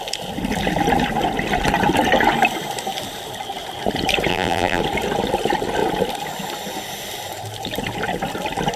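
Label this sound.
scuba bubbles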